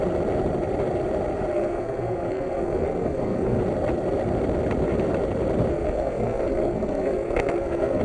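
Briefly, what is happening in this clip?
Loud, constant wind rush on a riding cyclist's camera microphone, with a few sharp knocks.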